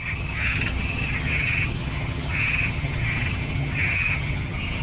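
Frogs calling at night, a short croak repeating about once a second, over a steady high-pitched drone and a low rumble.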